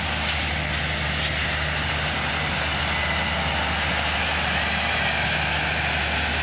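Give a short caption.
Passenger coaches of an express train rolling past close by: a steady rumble of steel wheels on the rails.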